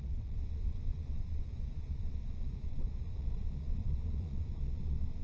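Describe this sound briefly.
Car driving along a narrow country lane, heard from inside the cabin: a steady low rumble of tyres and engine.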